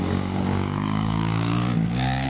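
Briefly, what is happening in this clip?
A motor vehicle engine running and revving.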